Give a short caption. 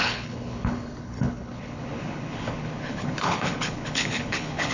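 Kitchen handling sounds.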